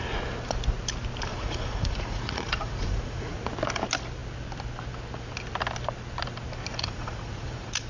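Scattered light clicks and clinks of climbing gear and harness hardware being handled while a chainsaw is clipped onto a climbing harness. There are sharper clicks about three and a half seconds in and near the end, over a low steady hum.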